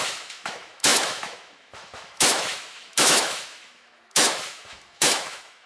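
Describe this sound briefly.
Gunfire in a firefight.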